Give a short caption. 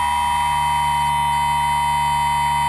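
Electric motors and propellers of an RC aircraft heard from the camera on board: a steady, high-pitched whine that swells and wavers slightly in pitch.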